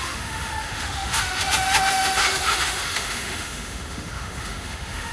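A Delta Force Mini Storm RC speedboat's 3400KV brushless electric motor running at speed, a steady high whine whose pitch wavers slightly as the boat runs across the water.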